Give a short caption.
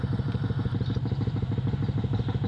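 Engine of heavy digging machinery running steadily with a low, even throb.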